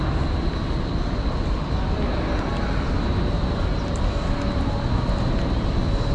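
Steady outdoor urban background noise, mostly a low rumble, with a thin steady high tone running through it.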